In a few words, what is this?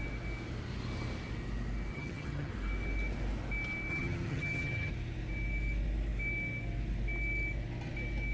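reversing alarm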